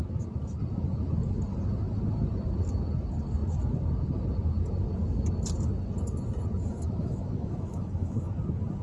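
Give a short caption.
Road noise inside a moving car's cabin: a steady low rumble of tyres and engine, with a few small clicks.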